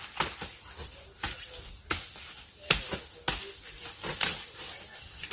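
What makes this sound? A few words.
corn stalks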